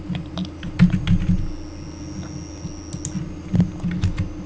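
Computer keyboard keys being pressed in irregular clicks, with dull low knocks from the keystrokes.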